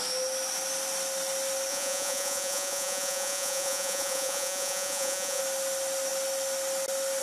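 Shop vac hooked to the scroll saw's dust collection port, switched on and running. Its motor whine winds up at the start and holds one steady pitch with a hiss of rushing air, then winds down after it is switched off near the end.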